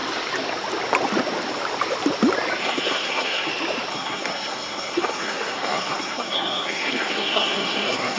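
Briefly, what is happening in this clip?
Lake water lapping at the shore, a steady wash with many small splashes and trickles, under scattered short chirps.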